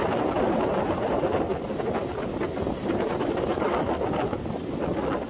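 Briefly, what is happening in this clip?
Rough sea waves breaking and washing around a swamped boat in rocky shallows, with strong wind buffeting the microphone: a continuous loud rushing that rises and falls with the surges.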